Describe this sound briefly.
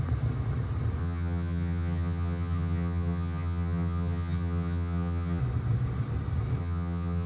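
Steady low hum and rumble of a reef aquarium's running equipment, its pumps and water circulation, unchanging throughout.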